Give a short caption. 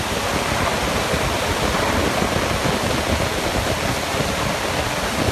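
Steady, even noise of an excavator's diesel engine and hydraulics running close by as its hydraulic shear works a scrap-metal pile.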